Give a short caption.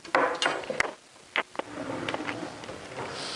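Metal truss poles and their clamps of a Dobsonian telescope being fitted into the wooden mirror box during assembly: an irregular run of sharp clicks, knocks and clunks.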